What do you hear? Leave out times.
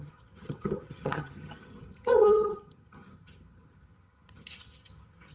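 Soft kitchen clatter and knocks.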